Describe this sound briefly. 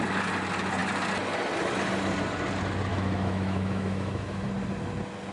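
Kubota DC70 rice combine harvester working in the field: its diesel engine runs with a steady hum, with a rushing, uneven noise from the cutting and threshing over it for the first two-thirds, after which the engine hum stands out more clearly.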